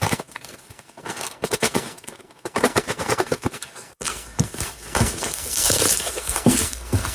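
Cardboard shipping box being opened by hand: scattered scratches and taps on the cardboard, then from about halfway a denser rustling and tearing as the taped flaps are pulled open.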